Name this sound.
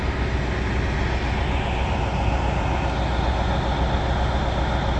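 locomotive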